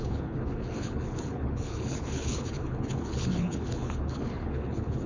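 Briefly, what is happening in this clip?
Soft scratchy rubbing and rustling of yarn being drawn through stitches with a crochet hook, over a steady low hum.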